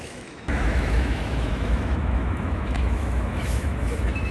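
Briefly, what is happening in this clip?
Ambience of a busy railway station concourse, a steady hubbub of people.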